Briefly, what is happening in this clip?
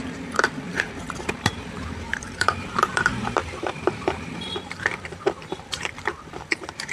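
Baked clay being bitten and chewed: pieces of a terracotta gullak (clay piggy bank) breaking between the teeth in an irregular run of sharp cracks and crunches.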